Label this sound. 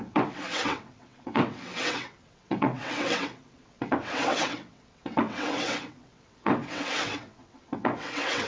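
hand plane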